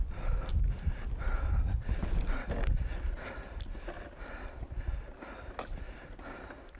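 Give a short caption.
Mountain bike ridden fast over a bumpy dirt forest trail: the bike rattles and knocks irregularly over roots and ruts, tyres run on the dirt, and wind rumbles on the camera microphone.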